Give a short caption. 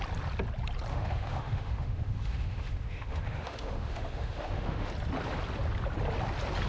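Strong wind buffeting the microphone aboard a small fishing boat: a steady, loud low rumble with a rushing hiss of wind and water.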